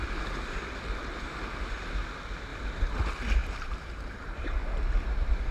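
Shallow surf and whitewater rushing and fizzing around a camera mounted on the nose of a bodyboard, with a steady low rumble and a few small splashes about halfway through.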